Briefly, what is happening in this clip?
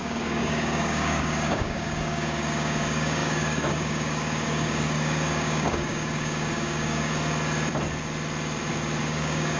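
Schwing WP 1000 trailer concrete pump running on a pressure test, pushing water through its material cylinders.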